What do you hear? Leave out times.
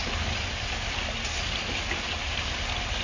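Steady background noise: an even hiss over a low rumble, with a few faint ticks.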